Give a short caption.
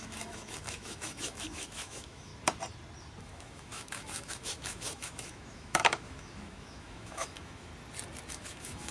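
Knife cutting and skin being pulled on a pufferfish on a plastic cutting board: quick runs of small crisp clicks and scraping, with a few louder single clicks.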